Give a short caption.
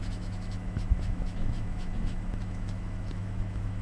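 Light scratching and small clicks from hands handling a leather watch strap and its metal buckle, with the strap edge being rubbed, over a steady low hum.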